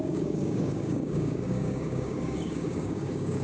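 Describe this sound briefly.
KTM Duke single-cylinder motorcycle engine running while riding, its note rising and falling with the throttle, mixed with the engines of other motorcycles close ahead.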